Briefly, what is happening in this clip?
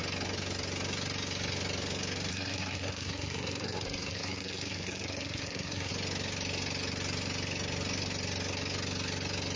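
Engine of a motorized outrigger boat (bangka) running steadily under way, a low, even drone that holds the same pitch and level throughout.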